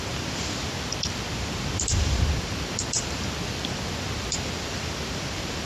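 A handful of faint, short clicks from working a computer mouse, spread irregularly across otherwise near-silent room tone.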